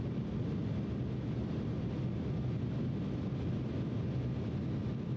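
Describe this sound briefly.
Steady cabin noise inside an Embraer E170 jetliner in flight: a low rumble of its GE CF34 turbofans and rushing air, with a faint thin steady whine.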